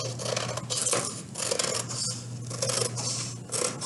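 Scissors cutting a sheet of paper: a run of quick snips, about two a second, with one sharper click about a second in.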